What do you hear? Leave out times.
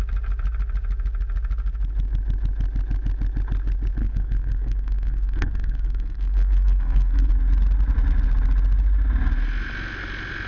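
A sailboat's auxiliary engine runs with a fast, even low pulse while the boat motors through the marina.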